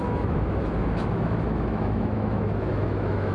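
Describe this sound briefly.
Steady street traffic noise: a continuous wash of passing motor vehicles over a low, constant engine hum.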